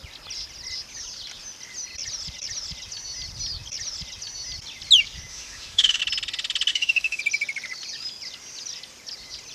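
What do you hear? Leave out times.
Woodland kingfisher calling.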